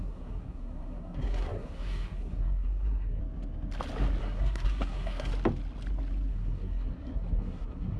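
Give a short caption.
Small fishing boat's motor running with a steady low rumble, with wind on the microphone.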